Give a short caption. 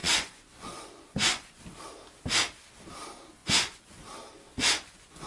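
A person breathing hard and rhythmically through the nose.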